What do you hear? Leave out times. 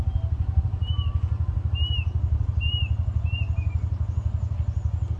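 Wind rumbling on the microphone as a steady, fluctuating low roar.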